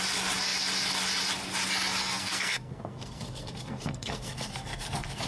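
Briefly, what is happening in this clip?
A stiff dish brush scrubbing a crab's shell in quick rough strokes.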